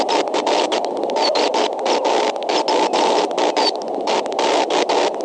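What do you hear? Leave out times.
Steady static-like hiss and rushing noise on a live nest-cam audio feed, repeatedly breaking up in rapid brief dropouts.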